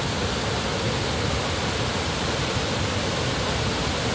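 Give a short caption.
Steady rush of a high waterfall running in spate, with the churning of the flood water in the pool below it.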